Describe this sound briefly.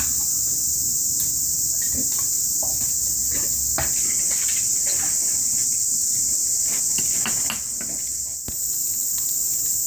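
A steady, high-pitched chorus of forest insects drones throughout. Sharp knocks cut across it.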